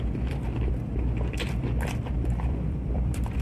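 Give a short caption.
A person chewing crispy fried chicken wings: faint crunches and clicks come at irregular intervals over a steady low hum.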